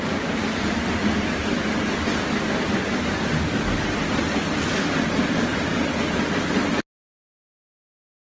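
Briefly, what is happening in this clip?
A plastic film pre-washer machine running steadily: a low motor hum under a constant rush of churning water.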